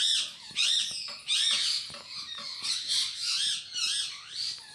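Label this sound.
bird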